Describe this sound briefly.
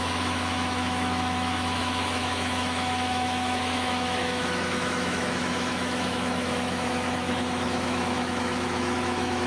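Large diesel generator set starting.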